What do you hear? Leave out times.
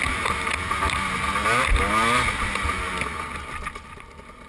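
KTM dirt bike engine revving up and falling back again and again as it is ridden hard, heard from the rider's helmet camera, with many short knocks and rattles from the rough ground.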